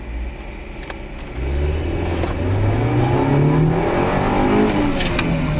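Car engine heard from inside the cabin, revving up as the car accelerates from about one and a half seconds in, its pitch rising and then dropping back near the end.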